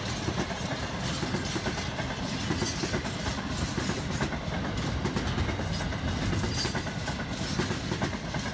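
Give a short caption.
Container freight train approaching.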